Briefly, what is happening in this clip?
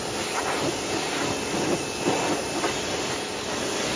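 Pressure washer jet spraying water onto a dirt bike, a loud steady hiss with uneven spattering as the water hits the plastics.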